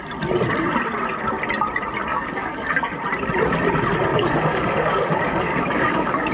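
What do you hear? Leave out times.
Scuba regulator exhaust bubbles rushing and gurgling past the underwater camera, swelling and fading in waves with each exhalation.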